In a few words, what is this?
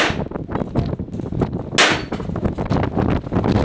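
handgun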